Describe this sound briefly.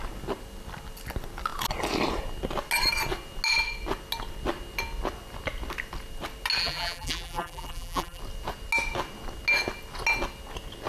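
Close-up crunching and chewing of crisp crackers.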